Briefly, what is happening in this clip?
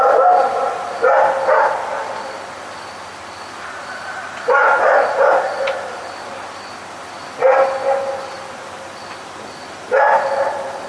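Dog barking in irregular bouts.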